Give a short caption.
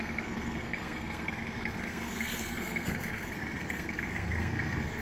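A vehicle engine running steadily, with a few short knocks and thumps over it.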